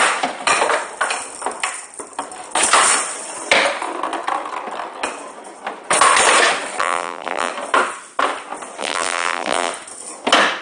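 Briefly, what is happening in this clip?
A showdown rally.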